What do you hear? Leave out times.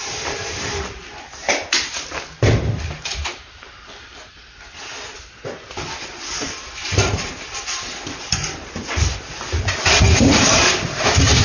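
Blocks of expanded polystyrene foam board being handled on a hot-wire foam cutter's table: scattered faint knocks and rustles.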